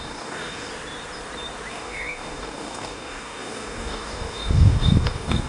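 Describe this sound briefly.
Honey bees buzzing in a steady hum.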